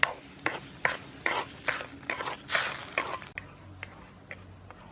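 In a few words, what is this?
cow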